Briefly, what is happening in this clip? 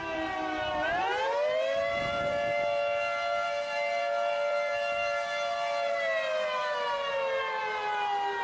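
Outdoor tornado warning siren wailing, sounding a tornado warning.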